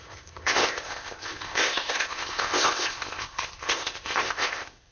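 Loose fired 10 mm pistol brass cases jingling and clinking against each other inside a plastic bag as it is handled and shaken, with the bag rustling. It starts under a second in and stops shortly before the end.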